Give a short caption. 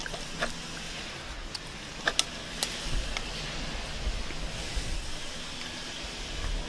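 Electric skateboard rolling fast over brick paving: a loud rolling rumble of the wheels on the bricks.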